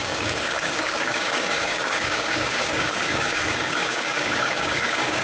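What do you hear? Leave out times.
Chicken pieces sizzling loudly as they shallow-fry in hot oil in a pot.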